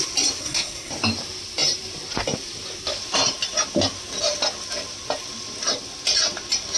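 Long metal spatula scraping and clicking against a steel kadhai in irregular strokes, while ginger and green-chilli paste sizzles in hot oil as it is fried (bhuna).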